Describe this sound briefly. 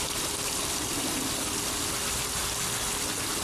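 Steady rush of running water, even and unbroken, with a faint steady hum underneath.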